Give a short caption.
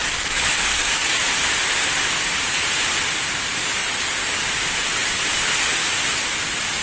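Heavy rainstorm: a steady, dense hiss of pouring rain.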